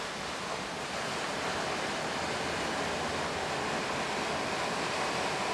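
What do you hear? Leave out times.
Ocean surf breaking and washing up a sandy beach.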